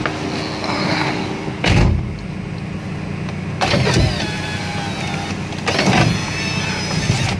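Steady hum of a 2004 Toyota Avanza G idling with its air conditioning running, heard inside the cabin. A loud thump about one and a half seconds in, then shorter whirring and rubbing noises around three and a half and five and a half seconds in.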